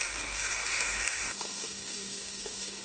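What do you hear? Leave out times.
Oil sizzling as grated zucchini-and-cheese fritters shallow-fry in a pan.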